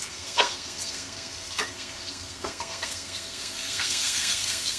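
Chicken pieces sizzling in a frying pan as they are flipped, with a few sharp clinks and scrapes of a metal fork against the pan; the first clink is the loudest. The sizzle grows louder about four seconds in.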